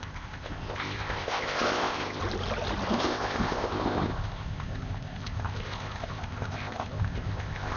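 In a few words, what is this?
sea waves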